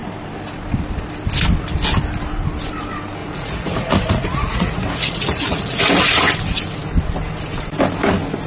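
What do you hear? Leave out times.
A white plastic dish-drying rack being handled and set down: irregular knocks and clatters of hard plastic.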